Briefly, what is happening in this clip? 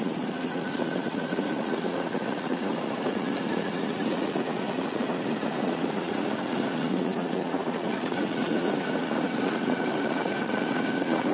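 Steady running of a motorcycle engine mixed with wind rush on the microphone while riding along a road.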